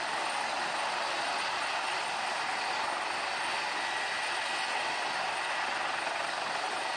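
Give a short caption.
Embraer Legacy business jet's two rear-mounted Rolls-Royce AE 3007 turbofans running at taxi power as it rolls past: a steady rushing jet noise with a thin high whine.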